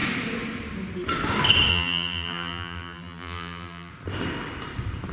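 Badminton rally: rackets hitting the shuttlecock in sharp pops, about five times, with shoes squeaking on the court floor in between.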